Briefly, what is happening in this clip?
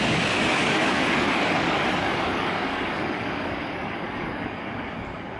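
Shinkansen bullet train passing through the station at speed without stopping.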